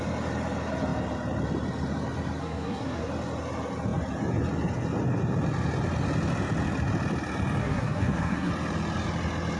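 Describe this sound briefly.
Sonalika DI-50 RX tractor's diesel engine running steadily under load as it drags a rear tillage implement through a flooded paddy field.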